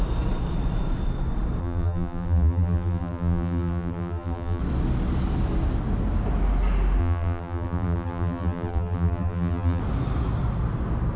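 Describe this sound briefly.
Road traffic passing close by on a multi-lane road: cars going past one after another.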